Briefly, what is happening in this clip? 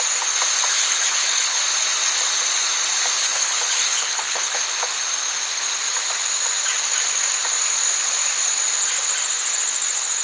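Insect chorus: a steady, high-pitched shrill drone.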